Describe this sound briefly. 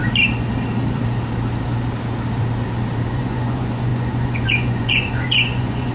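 Chinese bulbul (light-vented bulbul) singing.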